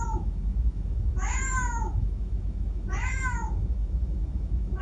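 Recording of a cat meowing, played back: four faint meows, evenly spaced about two seconds apart.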